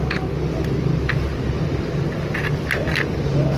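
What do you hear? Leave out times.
Irregular plastic clicks and taps from a suction-cup car phone holder being handled and worked on, over a steady low hum.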